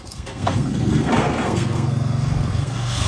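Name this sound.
vehicle engine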